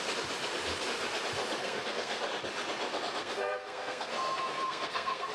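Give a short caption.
Train running on its track: a steady, dense rushing rattle of wheels on rails.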